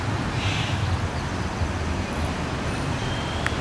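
Steady low outdoor rumble under a faint hiss, with a faint, short high tone near the end. The sound cuts out abruptly just before the end.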